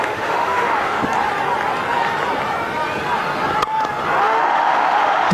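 Cricket stadium crowd noise with a single sharp crack of bat on ball about three and a half seconds in, followed by the crowd's noise swelling as the ball goes up high.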